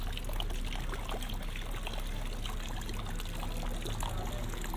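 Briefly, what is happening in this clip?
Water pouring from the carved mask spouts of a stone wall fountain and splashing into its basin, a steady trickling.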